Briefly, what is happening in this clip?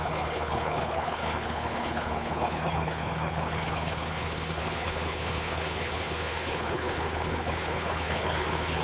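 Diesel engine of a compact Kubota cab tractor running steadily under load while it pushes wet, heavy snow with a front plow.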